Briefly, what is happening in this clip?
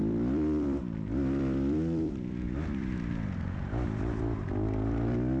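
Off-road rally motorcycle engine heard close up from the bike, revving up and down over and over as the rider accelerates, shifts and backs off on a dirt track.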